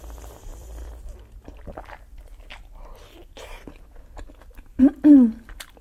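Close-up mouth sounds of eating a boiled khinkali dumpling: wet chewing and small sharp clicks and smacks. About five seconds in, a short two-part hum from the eater's voice, falling in pitch, is the loudest sound.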